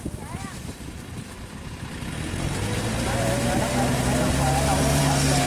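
Yanmar farm tractor's diesel engine running under load as the tractor churns through paddy mud on cage wheels. It grows steadily louder from about halfway through, then eases off just before the end.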